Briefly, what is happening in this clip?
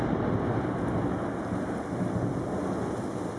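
Thunder in heavy rain.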